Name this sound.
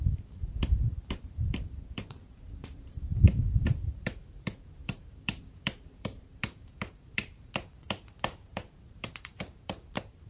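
footsteps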